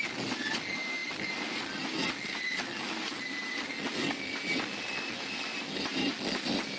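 Marching flute band playing: short high flute notes over repeated bass drum and snare drum beats.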